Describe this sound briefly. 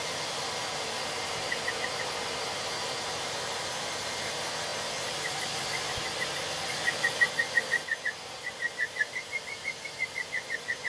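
Mesh sanding sheet (Mirka Abranet) on a hand sanding block squeaking over car primer.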